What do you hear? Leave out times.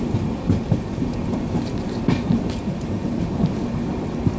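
Moving passenger train: a steady rumble and hum, with wheels clicking and clattering over the rails.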